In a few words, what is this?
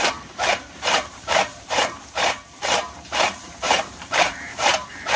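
chaff cutter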